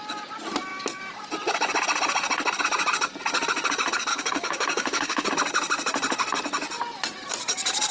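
Metal hand file rasping quickly back and forth across a piece of wood to shape it. The rapid strokes start about one and a half seconds in and stop just before the end.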